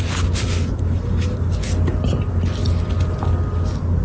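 Soft brushing strokes of a Chinese painting brush dabbing wet colour onto raw xuan paper, then a light knock about two seconds in, over a low steady hum.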